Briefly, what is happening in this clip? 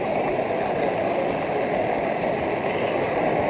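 Steady rolling rumble of a model railway wagon's wheels on metal track, heard from the camera riding on the wagon, with the low hubbub of a large hall behind it.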